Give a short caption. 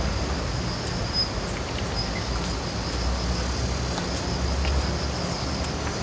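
Outdoor ambience: a steady high chirring of insects over a low rumble that swells and fades.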